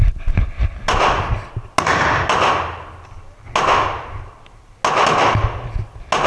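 Gunshots on an indoor firing range: about nine sharp, irregularly spaced shots, some in quick succession, each with a long ringing echo off the range walls.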